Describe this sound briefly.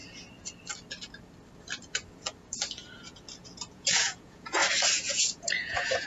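A paper page of a hardcover picture book being handled and turned: faint scattered clicks and taps of fingers on paper.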